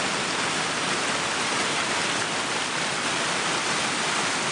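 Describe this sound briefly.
Small mountain stream rushing and splashing over rocks in little cascades, a loud, steady rush of water.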